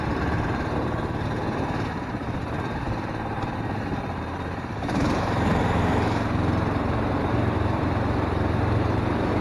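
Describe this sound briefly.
Mud motor's small gas engine running the boat under way.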